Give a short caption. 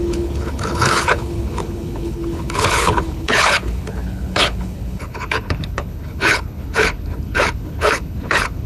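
Knife slicing green chillies and tomato against an aluminium plate.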